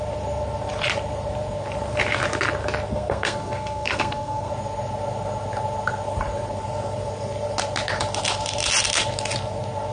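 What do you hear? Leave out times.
Toy plastic fruit and vegetable pieces being cut apart with a toy plastic knife and set down: scattered clicks and taps of hard plastic, with short tearing noises as the velcro-joined halves pull apart, over a steady background hum.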